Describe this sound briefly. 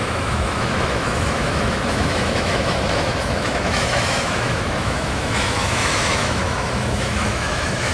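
Freight train tank cars rolling past: a steady rumble of steel wheels on rail.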